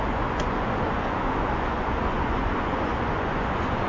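Petrol running from a pump nozzle into a motorcycle's fuel tank, a steady rushing hiss.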